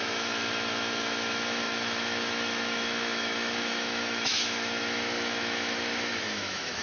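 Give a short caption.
Small gas engine of a ScreeDemon power screed running steadily at idle.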